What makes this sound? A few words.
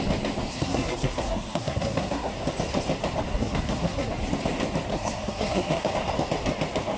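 train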